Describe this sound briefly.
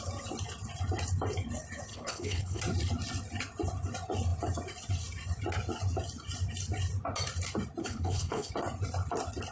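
Wire whisk beating a liquid batter of condensed milk, eggs, melted butter and vanilla in a bowl, its wires clicking and tapping rapidly against the bowl's sides throughout. A low steady hum runs underneath.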